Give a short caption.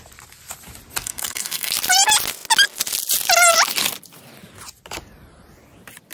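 Foil wrapper of a Pokémon trading-card booster pack being torn open and crinkled.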